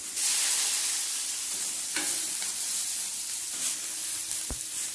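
Chopped onion and mushroom sizzling as they fry in a black iron kadai, stirred with a steel ladle. The sizzle gets louder about half a second in. There is one sharp knock near the end.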